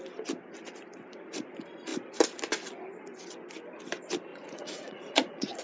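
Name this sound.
slime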